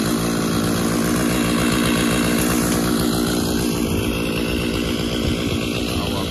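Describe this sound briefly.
Petrol two-stroke cutting tools running steadily at high revs while clearing roadside bush and grass.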